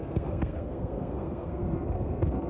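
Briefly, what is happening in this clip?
Propane burner flame of an RV absorption fridge, a steady rush with frequent sharp pops and crackles. The flame is uneven, which the owner puts down to inconsistent fuel delivery and a tank that may need purging.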